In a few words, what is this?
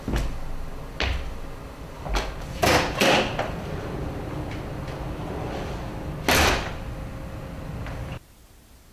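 footsteps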